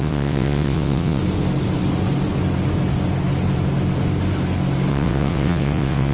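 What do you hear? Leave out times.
Motorboat engine running steadily at cruising speed, a continuous even drone.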